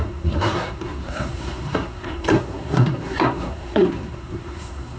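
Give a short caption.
Hinged molded-wood toilet seat and plastic urine-diverting insert on a wooden toilet box being lifted and set back down: a series of separate knocks and clunks.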